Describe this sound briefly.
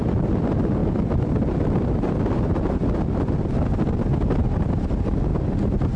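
Wind buffeting the microphone over a motorboat engine running on the water.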